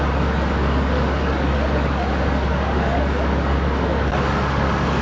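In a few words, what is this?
fire truck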